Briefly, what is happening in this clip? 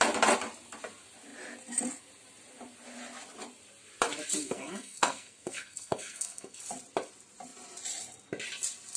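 A spoon stirring and scraping in a pan as chana dal, coriander seeds, dried red chillies and coconut are dry-roasted, in quick, irregular clicks and scrapes.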